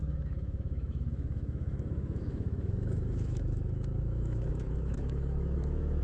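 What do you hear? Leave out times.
Yamaha Aerox 155 scooter's single-cylinder engine and exhaust running under way at low speed.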